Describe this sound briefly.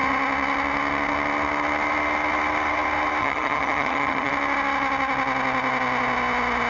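Inline-four engine of a 2009 Kawasaki ZX-6R running at part throttle, its pitch drifting up and down.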